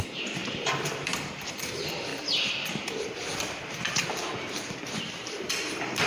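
Cattle barn ambience: scattered sharp knocks and clanks around the cows at the metal feed barrier, with short high bird chirps now and then.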